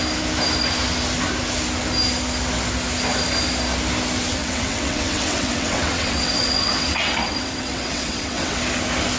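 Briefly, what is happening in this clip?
A 1993 HANNA tunnel car wash running: water sprays hissing over a steady motor hum while the floor conveyor pulls the car along. A few brief high squeaks sound, and there are sharp metallic clanks.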